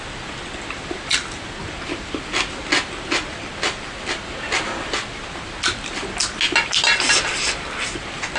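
Chewing of noodles mixed with light clicks of a metal spoon and fork against a plate, with a cluster of louder clinks about six and a half seconds in.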